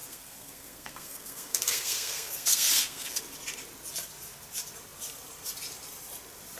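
Plastic packet of date paste crinkling and rustling as it is squeezed and worked by hand, with scattered crackles and a louder rustle about one and a half to two and a half seconds in.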